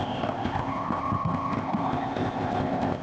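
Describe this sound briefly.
Handball crowd in a sports hall cheering and shouting.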